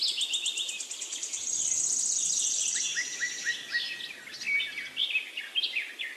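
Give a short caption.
Birds chirping and singing, with repeated short phrases and fast high trills.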